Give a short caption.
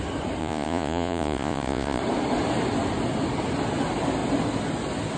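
Kobe Municipal Subway train running past close by along an underground platform: a steady low rumble of wheels on rail.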